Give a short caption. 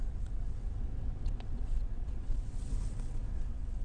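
Low, steady rumble of a car heard from inside its cabin, engine running.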